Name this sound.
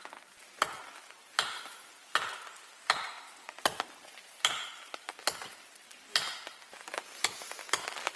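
wood chopping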